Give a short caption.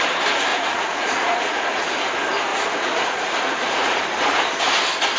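New York City subway car running, heard from inside the car: a loud steady rattling noise with scattered clicks.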